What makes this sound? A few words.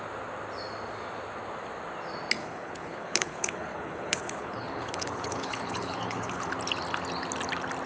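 pouring drink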